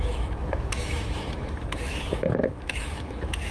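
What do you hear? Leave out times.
Y-shaped vegetable peeler scraping the skin off a tromboncino squash in repeated strokes, each one taking off a long strip, with small clicks between strokes.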